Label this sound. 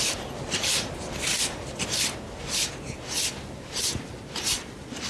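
swishing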